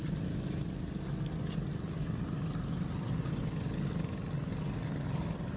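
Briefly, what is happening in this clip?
A motor running steadily with a low, even drone, and a few faint clicks over it.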